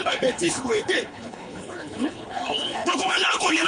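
Speech only: continuous talking by voices, without clear breaks.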